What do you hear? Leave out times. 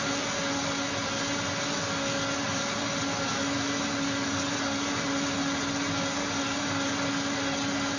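High-powered automatic blender running its smoothie program on a green smoothie with whole kiwi.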